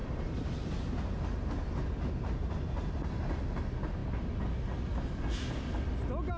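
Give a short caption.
Freight train cars rolling past close by: a steady rumble and clatter of steel wheels on the rails. Brief wavering wheel squeals come through now and then.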